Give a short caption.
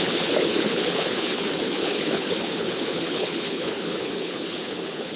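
Waterfall pouring into its plunge pool.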